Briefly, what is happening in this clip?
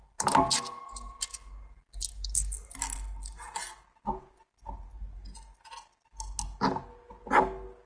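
Handling noises of a Baofeng handheld radio as its antenna is unscrewed and a coax lead and attenuator are connected: scattered small clicks, taps and knocks.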